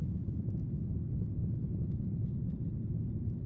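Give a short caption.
Steady, loud low rumble of a Boeing 737-800 in flight, heard from inside the cabin: the CFM56-7B engines at climb power and the airflow over the fuselage during the climb after takeoff.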